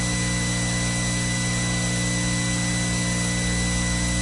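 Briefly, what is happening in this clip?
Steady electrical mains hum with faint hiss and a few thin high whine tones on the audio line, with no other sound over it.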